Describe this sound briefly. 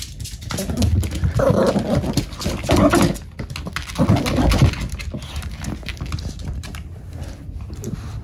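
Yorkshire terrier shaking and swinging a plush toy.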